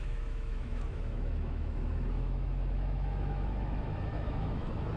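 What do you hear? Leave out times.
New Holland tractor's diesel engine running steadily while driving.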